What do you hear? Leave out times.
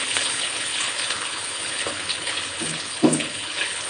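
Sliced onions with crushed garlic and ginger sizzling steadily in hot oil in a non-stick kadai, frying towards light brown. A silicone spatula stirring them knocks and scrapes against the pan now and then.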